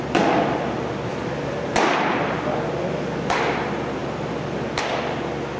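Four sharp smacks of baseballs hitting leather gloves, about a second and a half apart, each ringing briefly in a large echoing hall, over a steady ventilation hum.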